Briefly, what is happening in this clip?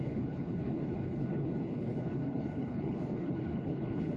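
Steady cabin noise of a jet airliner in flight, heard from a window seat over the wing: the jet engines' rumble and the rush of airflow, with a faint steady high whine above it.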